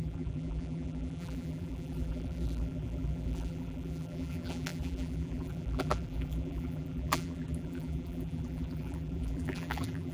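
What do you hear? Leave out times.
A silicone spatula working a whole raw chicken around in a bowl of liquid marinade: a few soft wet squishes and clicks against the bowl, over a steady low hum.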